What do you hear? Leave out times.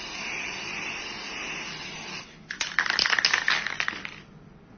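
Aerosol spray paint can spraying black paint onto a motorcycle side panel.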